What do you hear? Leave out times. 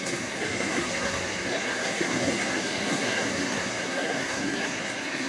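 Container freight train's wagons rolling past: a steady rumble and rattle of steel wheels on the rails, with a faint, steady high ring from the wheels.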